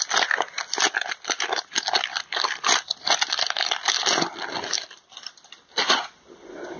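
Clear plastic packaging bag crinkling and crackling as it is pulled open and slid off a plush notebook. The crackling is dense for about five seconds, then thins to a last short rustle about five and a half seconds in.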